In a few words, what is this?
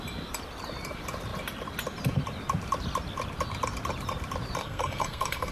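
spoon in glass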